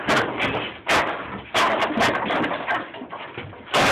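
Irregular loud knocks and bangs, a hit every half second or so, with the loudest, longest bang near the end.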